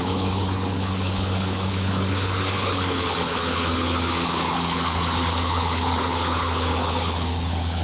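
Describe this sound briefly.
DeWalt 20V brushless battery lawn mower cutting thick grass: a steady electric motor hum whose pitch steps up and down several times as the load changes.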